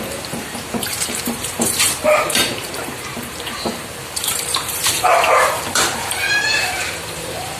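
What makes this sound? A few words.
water tap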